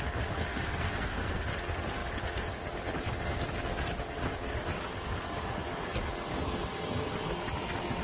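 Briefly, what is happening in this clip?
A small fishing boat's 60 hp tiller outboard motor running steadily at speed, with heavy wind buffeting the microphone.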